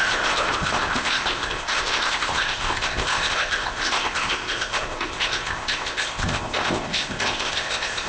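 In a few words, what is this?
applause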